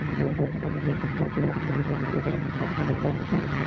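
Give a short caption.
Road noise inside a car at highway speed: a steady rumble of tyres and wind, with gusts buffeting the microphone.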